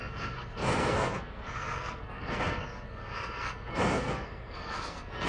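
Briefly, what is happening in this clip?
Honda Africa Twin's parallel-twin engine running steadily at low speed on a dirt track.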